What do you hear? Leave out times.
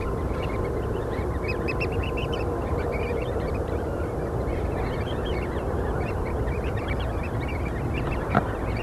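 A flock of oystercatchers and gulls calling: many short, high piping calls over a steady low background noise and a faint steady hum.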